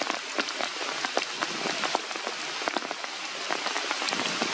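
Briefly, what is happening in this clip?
Steady rain falling on the leaves of a tree canopy: a continuous hiss with many separate drop hits throughout.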